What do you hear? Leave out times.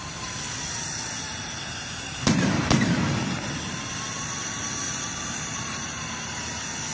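Steady machinery noise from a sugar mill's hydraulic truck-tipping platform as it lowers an unloaded cane truck back to level, with a faint, slowly wavering whine.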